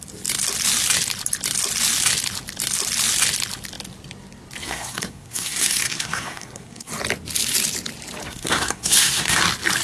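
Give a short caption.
Hands squeezing and kneading slime mixed with foam beads, making a dense, irregular run of crunching and crackling pops.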